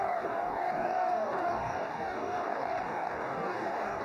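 Ballpark crowd of tens of thousands cheering and applauding in a long, unbroken ovation, heard through a radio broadcast recording.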